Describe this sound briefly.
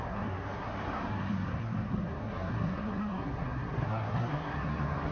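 Road traffic passing close by.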